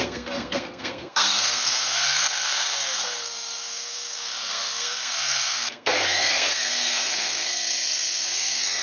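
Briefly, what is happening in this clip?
A few metal clanks of steel square tubing handled on a steel welding table.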